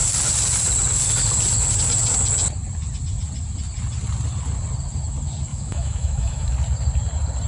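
Field insects chirring in a steady high-pitched whine over a low rumble. The sound drops suddenly quieter about three seconds in, and the chirring carries on faintly.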